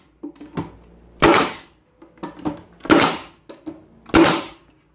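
Makita pneumatic medium-crown stapler firing three times, about a second and a half apart, each shot a sharp crack as it drives a 1.5-inch staple through the slats into the wood. Faint clicks of the tool being handled and repositioned between shots.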